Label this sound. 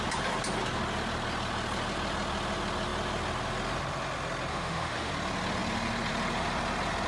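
motor grader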